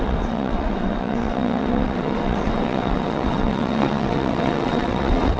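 A train running steadily past: a continuous rumble with a steady low hum and a faint high whine.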